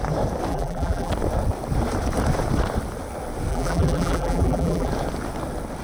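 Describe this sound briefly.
Orbea Alma mountain bike rolling over a trail, with wind buffeting the action camera's microphone, a steady rumble of tyres and frame rattle, and scattered knocks from bumps.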